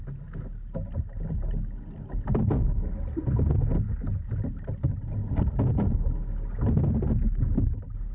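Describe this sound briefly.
Edon TS515 sculling boat being rowed.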